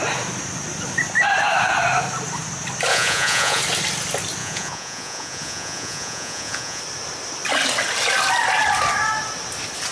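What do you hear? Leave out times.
Water trickling and being poured, over a steady high-pitched whine.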